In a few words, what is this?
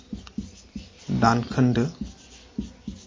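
marker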